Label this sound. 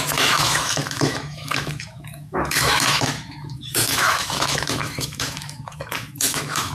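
ladle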